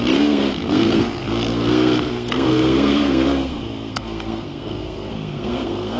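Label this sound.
dirt bike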